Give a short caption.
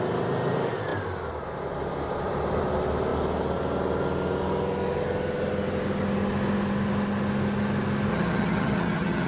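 Freshly tuned 1956 Volkswagen Beetle's air-cooled 1200cc flat-four, heard from inside the car while driving through the gears.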